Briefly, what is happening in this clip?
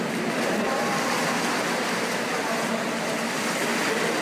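Water splashing and churning as walruses plunge into and thrash in a pool, heard as a steady rushing noise.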